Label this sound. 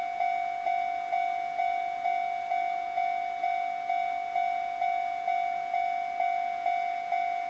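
crossing bell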